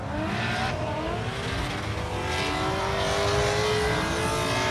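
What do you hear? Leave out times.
Drift cars sliding in tandem: engines revving up and down repeatedly as the drivers work the throttle, with tyre squeal.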